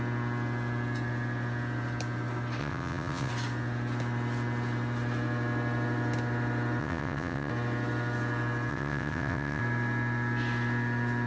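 A steady low electrical mains hum with many overtones, unchanging throughout, with a few faint clicks here and there.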